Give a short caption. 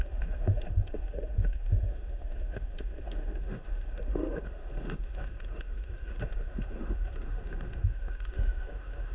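Underwater ambience over a coral reef: a steady muffled low rumble of water with many scattered small clicks and crackles.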